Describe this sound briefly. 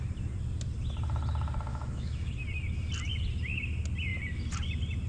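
Songbird singing.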